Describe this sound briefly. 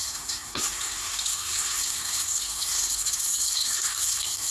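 Coated potato-and-pea patties frying in hot oil in an aluminium pan.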